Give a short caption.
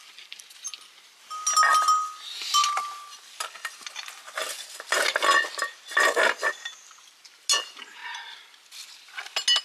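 Steel plates and bowls clinking and scraping as they are handled, several strikes leaving a short ringing tone.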